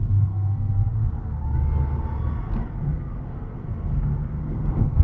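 Car driving at low speed, heard from inside the cabin: a steady low engine and road rumble, with a sharp click near the end.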